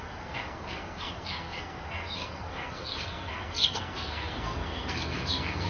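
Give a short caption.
Wild birds singing outdoors: many short chirps and calls, over a steady low background rumble.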